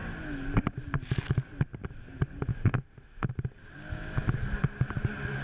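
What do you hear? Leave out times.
Sea-Doo jet ski engine running under way, its pitch rising and falling as the throttle changes, with many sharp knocks and splashes as the hull slaps across the water.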